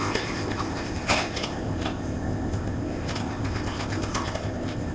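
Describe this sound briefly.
Food sizzling in frying pans on portable tabletop burners, a steady hiss with fine crackling.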